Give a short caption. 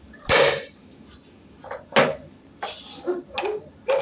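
Wooden rings of a stacking toy knocking against the wooden peg and tabletop as they are fitted on.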